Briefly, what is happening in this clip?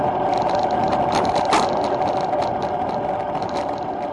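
Loaded touring bicycle rolling on asphalt: a steady hum of tyres and road noise, with scattered clicks and rattles.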